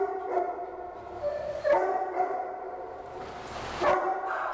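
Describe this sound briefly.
Small dogs barking and yapping at each other in a play fight.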